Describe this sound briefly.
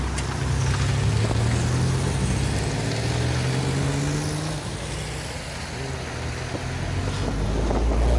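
A convoy of cars, among them older Fords, driving past one after another, their engine notes repeatedly rising as each accelerates away through the gears, the sounds of successive cars overlapping.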